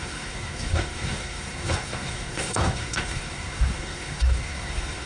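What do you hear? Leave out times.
Steady faint hiss of a lit gas stove burner heating oil in a frying pan, with a few scattered kitchen clicks and knocks.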